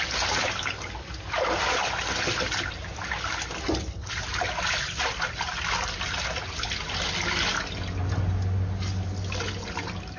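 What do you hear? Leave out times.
Hands sloshing and scrubbing cloth rags in a plastic basin of soapy water, in irregular splashing surges.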